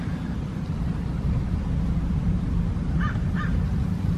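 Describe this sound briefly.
Outdoor ambience: a steady low rumble.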